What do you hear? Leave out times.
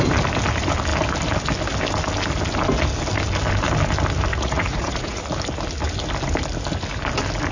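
Chicken ginger soup (tinola) simmering in a pan, with steady soft bubbling and crackling.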